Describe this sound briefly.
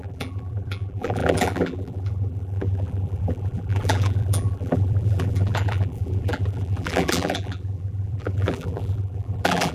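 Scrap metal and junk clattering and thunking in repeated knocks as it is piled and shoved into a pickup truck bed, over a steady low hum.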